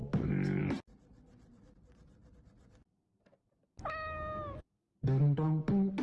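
A cat meows once about three and a half seconds in: one drawn-out call that drops in pitch at its start and then holds. Short pitched, voice-like sounds come before and after it.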